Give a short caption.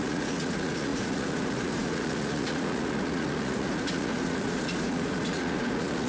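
Commercial gas wok burner and range running at full flame, a loud steady roar, with a few faint metal clinks of the ladle against the wok.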